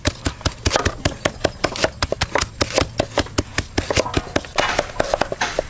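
Cleaver chopping fast on a round wooden chopping board, mincing small fish: a steady run of sharp knocks, several a second.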